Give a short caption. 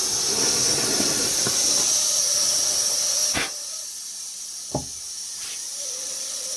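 Steady hiss from a Jensen 75 Mk.I alcohol-fired model steam engine.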